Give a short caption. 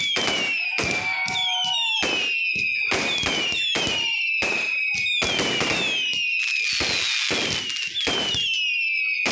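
Continuous barrage of aerial fireworks: rapid loud bangs one after another.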